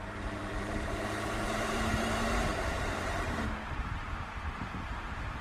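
Engine and exhaust of a 2024 Audi S3 sedan, its turbocharged 2.0 TFSI four-cylinder running as the car drives at speed, with tyre and wind noise. The engine note holds steady, then breaks off a little before halfway, and the rushing noise drops suddenly soon after.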